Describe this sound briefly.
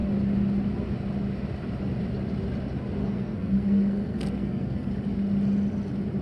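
Engines of several military patrol boats running with a steady drone as the boats get under way across the water, with faint voices in the background.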